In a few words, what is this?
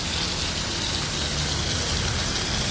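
fountain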